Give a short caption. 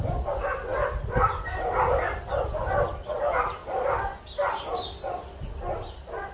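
Many dogs barking and yipping over one another in a steady, overlapping chorus, with a few bird chirps above it.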